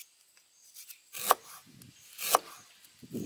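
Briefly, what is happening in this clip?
A kitchen knife scraping and peeling a fresh root, with faint scratchy ticks.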